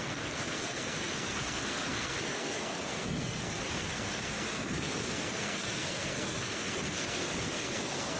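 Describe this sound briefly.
Heavy rain and strong gusting wind in a thunderstorm: a loud, steady rush of downpour, with gusts buffeting the microphone now and then.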